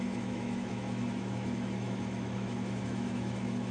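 Steady low hum over an even hiss: background room noise such as a fan or electrical hum.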